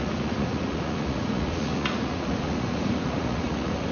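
Steady, even background hiss of room noise, like ventilation, with no speech.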